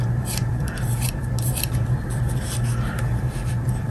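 Bone folder rubbing and scraping against small paper daisy petals in short, faint strokes as the petals are curled, over a steady low hum.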